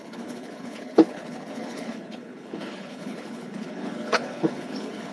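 A few sharp, isolated knocks and clicks of tools and wood being handled at a wooden shelf frame, one loud knock about half a second in and three lighter ones near the end, over a steady low background hum.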